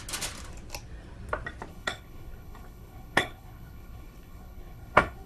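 Metal cookie scoop clicking and knocking against the mixing bowl and the foil-lined baking tray as batter is scooped out and released. About six sharp clicks come at uneven intervals, the loudest about three and four and a half seconds in.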